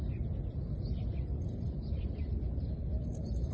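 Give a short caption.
Outdoor background noise: a steady low rumble.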